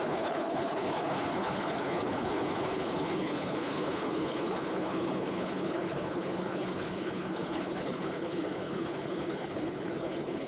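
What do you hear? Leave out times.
Passenger coaches of a departing train rolling past, wheels clicking over rail joints.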